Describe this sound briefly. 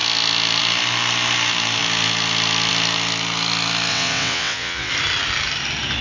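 Electric drill boring into a plastered wall.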